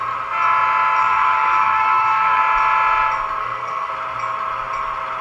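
Sound-decoder horn of an HO scale BNSF GP15 model diesel locomotive, blown in one steady blast of about three seconds as it passes a grade crossing, over a low steady hum.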